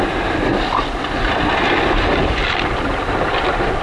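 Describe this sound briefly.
Wind buffeting the microphone over water rushing and splashing along the hull of an RS600FF hydrofoil sailing dinghy.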